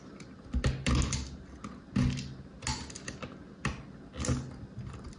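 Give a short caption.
Irregular clicks and light taps of hands working small wires into the plastic punch-down slots of an Ethernet patch panel on a tabletop, about ten in all.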